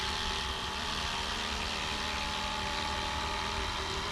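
Rotor blades and electric motor of a FlyWing Huey UH1 V3 GPS RC helicopter running steadily with a whine as it comes down to land under automatic return-to-home.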